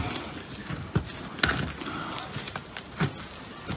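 A few faint, irregular clicks and taps of fingers working at a laptop's keyboard and plastic case as the keyboard is being lifted out.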